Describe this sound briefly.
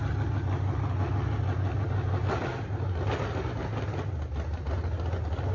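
Blueprint 383 stroker small-block Chevy V8 on an engine run stand, fired through open headers.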